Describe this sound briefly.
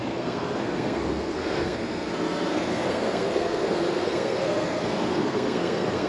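1966 Ford Mustang's engine idling, a steady drone that grows a little louder over the span.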